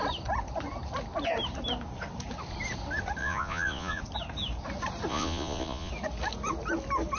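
A litter of young puppies squeaking and whimpering: many short, high-pitched cries overlapping, with one louder sound about a second in.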